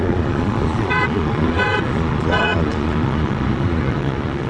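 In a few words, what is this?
car horn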